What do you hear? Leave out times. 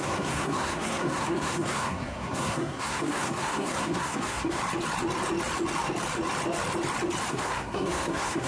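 Desktop A4 UV flatbed printer printing on stainless steel: the print-head carriage with its UV curing lamp runs back and forth, a steady mechanical whir with a fast even chatter.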